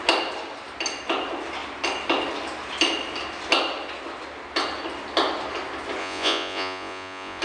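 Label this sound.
chain hoist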